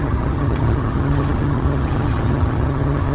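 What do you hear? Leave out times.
Crane engine running steadily at a constant pitch, a low even hum while the crane holds and moves a tree section.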